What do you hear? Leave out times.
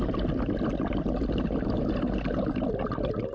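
Scuba regulator breathing underwater.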